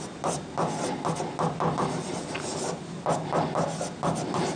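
Stylus tapping and scratching on the glass of an interactive display during handwriting: an irregular run of short ticks and strokes, with a brief pause about two and a half seconds in.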